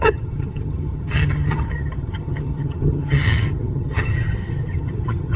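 Breathy bursts of a woman's laughter, wheezy and without words, over a low steady hum in a car cabin.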